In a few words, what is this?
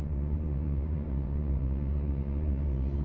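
car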